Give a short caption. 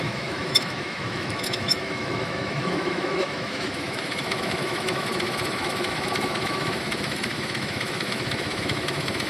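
Vertical slotting machine running, its ram stroking a single-point cutting tool up and down through the teeth of a metal gear to cut the spline flanks, a steady repetitive machine noise.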